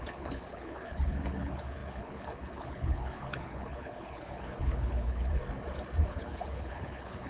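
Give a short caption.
A person eating ramen noodles: slurping and chewing, with a few light clicks of a fork and spoon against the bowl, over a low rumble that comes and goes.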